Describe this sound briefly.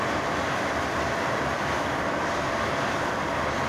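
Wire-drawing machinery running with a loud, steady noise and a faint steady high tone, as wire rod is pulled off a coil.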